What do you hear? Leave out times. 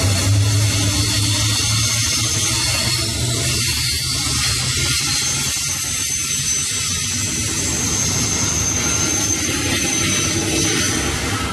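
Red DB class 146 electric locomotive and its double-deck regional-express coaches passing close.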